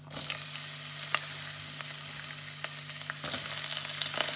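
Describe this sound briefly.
Chopped onion and celery sizzling in hot oil in a stainless steel pot.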